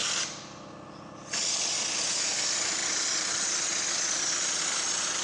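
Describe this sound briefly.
Compressed-air coating gun spraying textured bedliner paint (U-POL Raptor type), a loud hiss that starts and stops as the trigger is pulled and released. Mostly short bursts.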